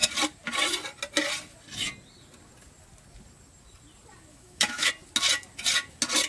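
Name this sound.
frying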